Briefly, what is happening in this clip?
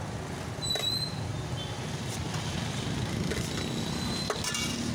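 Street traffic: a steady low rumble of engines, with a few sharp clicks and short high-pitched tones.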